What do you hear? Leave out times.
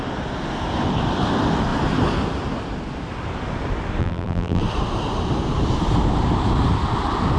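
Ocean waves breaking and washing up a sand beach, the rush swelling and easing several times.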